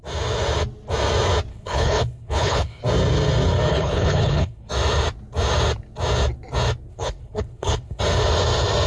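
The 2019 Chevy Impala's factory car radio is being tuned up the FM dial with its knob. It plays short bursts of hissy radio sound, each cut off suddenly by a brief mute as the tuner steps to the next frequency.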